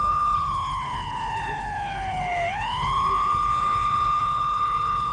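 Emergency vehicle siren in a slow wail: a high held tone slides down over about two seconds, sweeps quickly back up, holds, and begins to fall again near the end, over a low steady rumble.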